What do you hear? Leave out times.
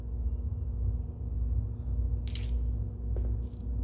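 Steel transmission gears and shafts of a Peerless 2300 transaxle clinking as they are handled.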